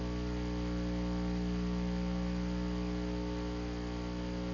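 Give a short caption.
Steady electrical mains hum with a stack of higher overtones.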